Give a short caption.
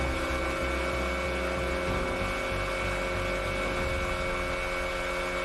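Outboard motor running steadily as a small boat cruises along the river, a constant drone made of several steady tones.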